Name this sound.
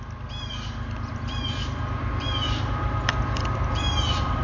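bird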